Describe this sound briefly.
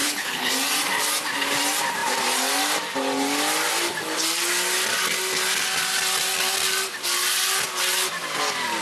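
Nissan Skyline R32's RB25DET turbocharged straight-six engine driving the car through a smoky drift, tyres screeching on the tarmac.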